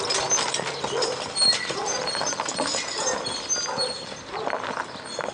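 Hooves of a team of Percheron draft horses clip-clopping on the road at a walk, growing fainter as the team moves away.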